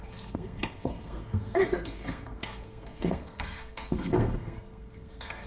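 Metal forks clinking and scraping against plates as several people eat noodles: scattered short clicks, the loudest about three and a half seconds in.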